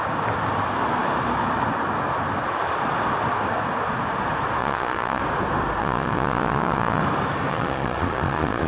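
Steady rushing noise with a faint low engine hum coming in about five and a half seconds in, as a Class 66 diesel freight locomotive approaches.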